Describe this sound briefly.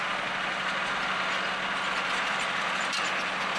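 Valtra T214 tractor's six-cylinder diesel working under load as it pulls a reversible plough through stony ground, growing louder as it comes closer.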